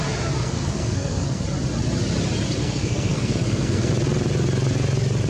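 Steady low hum of an engine running, its level even and growing slightly stronger in the second half.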